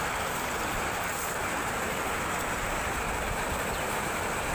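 Steady wind rushing over the microphone outdoors, an even noise with no clear events in it.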